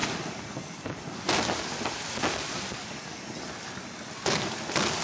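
Aerial fireworks shells bursting: about six sharp booms at irregular spacing, over a steady background hiss.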